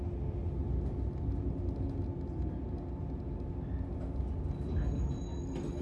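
Electric train heard from inside the passenger car as it slows into a station: a steady low running rumble with a held hum, and thin high-pitched squeals, typical of the brakes, coming in near the end as it comes to a stop.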